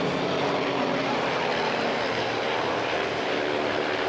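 A formation of six Van's RV-8 light aircraft passing overhead, their 180-horsepower piston engines and propellers running with a steady hum.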